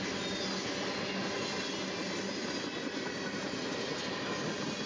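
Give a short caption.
Freight cars of a passing train, including centerbeam lumber flatcars and tank cars, rolling by at close range. Steel wheels rumble steadily on the rail, with a clickety-clack over the rail joints and a faint high wheel squeal throughout.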